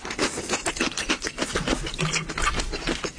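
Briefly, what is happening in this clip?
Close-up eating sounds: crisp crunching, biting and chewing of fried breaded food, a dense, irregular run of crackles.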